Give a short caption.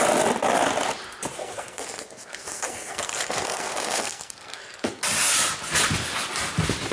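Cardboard boxes being handled and lifted out of a shipping carton: rustling and scraping of cardboard, with a few sharp knocks.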